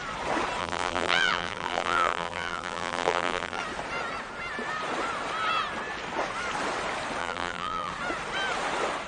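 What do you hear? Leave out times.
A flock of gulls calling, many short cries that rise and fall in pitch, overlapping one another, over a steady background rush.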